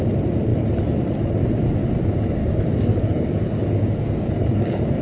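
Steady low rumble of a boat's outboard motor running at low speed, with an even hum throughout.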